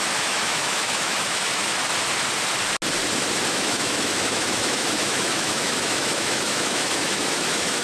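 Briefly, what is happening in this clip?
Waterfall pouring.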